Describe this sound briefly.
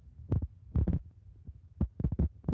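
Footsteps walking on a hard floor.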